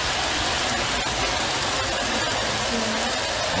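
Large-scale model train running on outdoor garden track: a steady, even rushing noise from its wheels and motor.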